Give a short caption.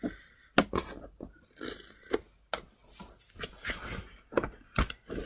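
Hands handling a Microsoft Surface Book 2 keyboard base with its casing open: irregular clicks and taps with rubbing and scraping of its parts.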